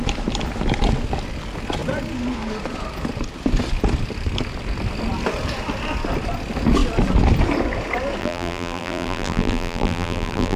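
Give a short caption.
Riding noise of an enduro mountain bike descending a dirt forest trail: a steady rumble of tyres and wind on the camera microphone.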